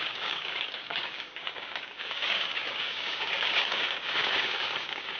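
Tent fabric rustling and crinkling steadily with many small crackles as the new Vango Helvellyn 200's packed flysheet is handled, pulled from its bag and unfolded.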